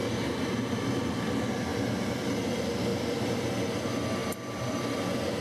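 Carrier Crusader gas furnace's inducer (draft) fan motor running steadily with a constant hum. This is the purge stage of the start-up, with the new control board calling for heat before the hot-surface igniter glows. A short click sounds about four seconds in.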